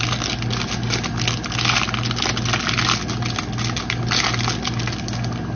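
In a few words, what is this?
plastic wrapping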